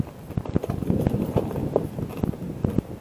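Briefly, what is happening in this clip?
Bicycle jolting over rough, cracked sea ice.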